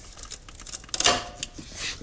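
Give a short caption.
Worn, frayed stretch-fit rubber serpentine belt on a 2020 Chevrolet Silverado engine being cut off: quiet rubbing and small clicks.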